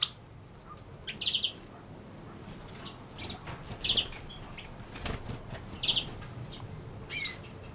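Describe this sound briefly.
European goldfinch calling repeatedly.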